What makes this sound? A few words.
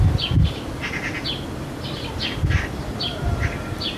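cleaver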